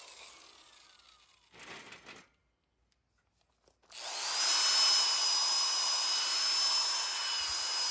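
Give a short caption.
Corded electric drill spinning a wire wheel brush against a rusty engine cylinder sleeve, a steady motor whine with the scratch of the wire stripping rust from the metal.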